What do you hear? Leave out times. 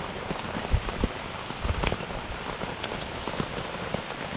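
Heavy downpour: dense, steady rain with many sharp drop hits and occasional low thumps.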